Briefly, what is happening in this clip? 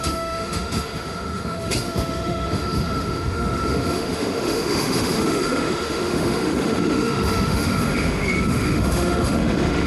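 Passenger train running past close by on the next track: a steady rumble of wheels on rail with clacks over the joints and a steady whine, getting louder throughout.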